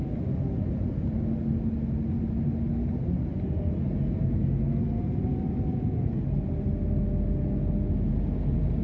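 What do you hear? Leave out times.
Articulated Scania city bus under way, heard from inside the cabin: a steady engine and road drone with a whine that rises and falls several times as the bus speeds up and slows.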